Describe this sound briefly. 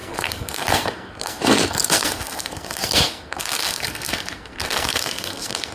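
Cellophane wrapping being picked at and torn off a perfume box, crinkling and crackling in irregular bursts.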